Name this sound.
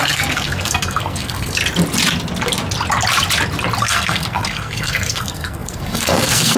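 water tap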